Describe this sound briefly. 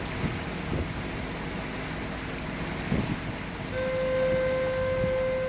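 A boat's horn sounds two long, steady blasts at one pitch.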